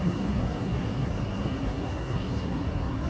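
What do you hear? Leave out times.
Class 444 electric multiple unit pulling away, its running sound fading as it draws off down the line.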